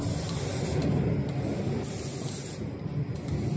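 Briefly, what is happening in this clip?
Automatic cabinet-door spray-painting machine running: its spray guns hiss in repeated bursts of atomising air over a steady machine hum.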